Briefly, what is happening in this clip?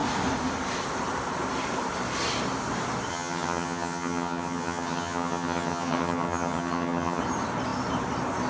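Steady running noise inside a Kawasaki Heavy Industries C151 metro car moving through an underground tunnel: a low hum over a continuous rumble.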